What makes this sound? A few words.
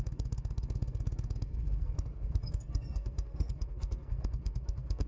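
motorcycle engine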